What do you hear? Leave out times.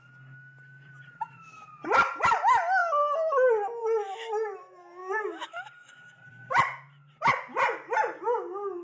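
White German Shepherd howling in four long bouts, each wavering and sliding down in pitch, in answer to a siren whose rising and falling wail shows in the gaps between the howls.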